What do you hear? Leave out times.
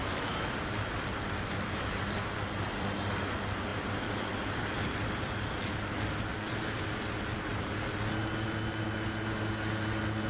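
Electric motor and propeller of an RC model plane in flight, heard from a camera mounted on the plane. It runs as a steady drone with a high whine that wavers up and down in pitch, over the rush of wind.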